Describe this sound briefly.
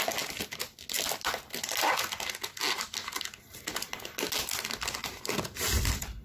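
Foil wrapper of a Pokémon booster pack crinkling and tearing as it is opened and the cards are pulled out.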